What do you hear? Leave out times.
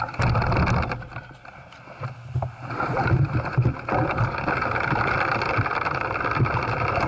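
Calibre Bossnut mountain bike rolling over a dirt and gravel trail, heard through a camera mounted on the bike: tyre noise, rattle and wind rumble.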